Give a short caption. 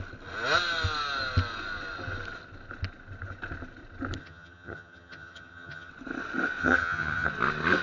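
Off-road dirt bike engines running and revving, heard from on board one of the bikes, the pitch rising and falling repeatedly with throttle and gear changes over a steady high whine.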